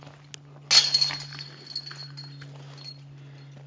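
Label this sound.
disc golf basket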